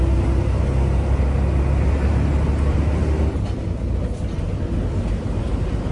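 Inside a moving bus: steady engine and road rumble with rushing air noise. The deepest part of the rumble drops away about three seconds in.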